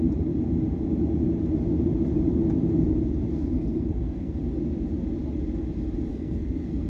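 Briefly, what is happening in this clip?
Cabin noise of a Boeing 737-800 taxiing after landing: a steady rumble of its CFM56-7B engines near idle and the airframe rolling on the taxiway, heard inside the cabin at a window seat over the wing.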